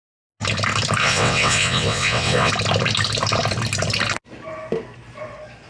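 Tap water running hard into a plastic tub of mung beans in a stainless steel sink as the beans are washed. It starts about half a second in and cuts off suddenly a couple of seconds before the end, leaving only faint small sounds.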